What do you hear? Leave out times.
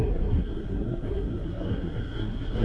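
Airflow of a paraglider in flight buffeting a pole-mounted camera's microphone: a loud, gusty rumble of wind noise that swells and eases.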